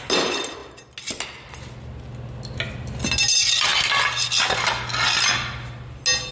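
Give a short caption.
Ceramic floor tiles being scraped and pried off a concrete slab with a long-handled hand scraper: irregular scraping strokes, with tile pieces cracking, clinking and clattering against each other.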